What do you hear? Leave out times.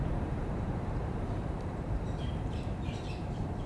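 Steady outdoor field ambience.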